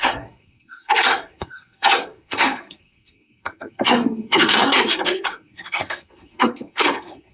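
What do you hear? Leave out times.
Irregular clicks and metallic knocks of hand tools and wrenches working on the front brake line fittings and retaining clips.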